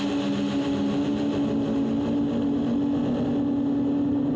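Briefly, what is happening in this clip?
Drone's electric motors and propellers humming steadily.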